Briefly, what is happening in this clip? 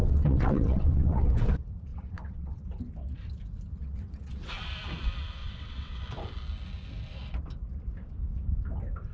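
Small water splashes and lapping against a small metal boat's hull over a steady low wind rumble.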